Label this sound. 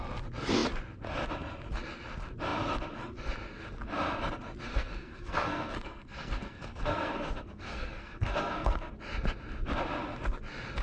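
breathing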